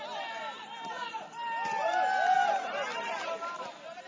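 Several voices shouting and calling out at once on an outdoor football pitch during an attack on goal, swelling louder about two seconds in and easing off near the end.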